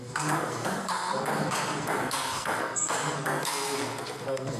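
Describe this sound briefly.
Table tennis rally: the ball clicks off the paddles and bounces on the table again and again in an irregular stream of sharp ticks, with voices talking in the background.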